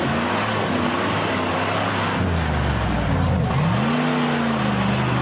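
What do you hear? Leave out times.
Early Ford Bronco's engine revving hard, its pitch rising and falling again and again, as the tires spin on bare rock with a steady rushing hiss.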